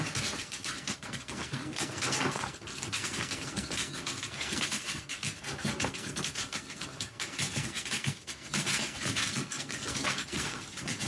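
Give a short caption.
Chihuahuas moving about in a wire pen: claws pattering and clicking, with some panting, amid a busy run of rustling and small knocks.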